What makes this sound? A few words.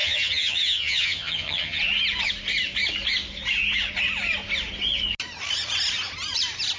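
parakeet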